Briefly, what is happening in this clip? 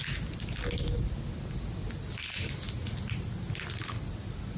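Thin plastic piping bag crinkling and crackling as a hand squeezes it empty and crumples it, in scattered short bursts.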